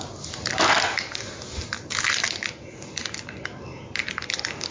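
Crinkling and rustling of a filled piping bag being handled and turned in the fingers close to the microphone, in short irregular bursts.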